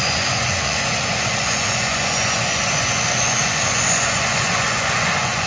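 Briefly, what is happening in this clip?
Jet-turbine pulling tractor's turbine engine running at the line.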